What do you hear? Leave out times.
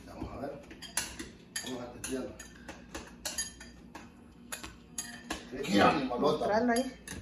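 A metal spoon clinking and scraping against a ceramic bowl as clam meat is stirred in sauce, in many small irregular clicks.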